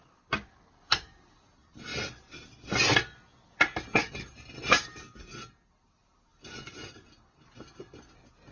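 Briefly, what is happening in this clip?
Steel plate clanking and scraping against a cast-iron bench vise as it is handled and bent, the corner heated with an oxypropane torch.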